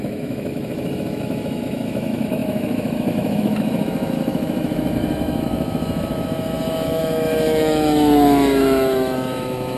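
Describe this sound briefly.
Radio-controlled model airplane engines running steadily.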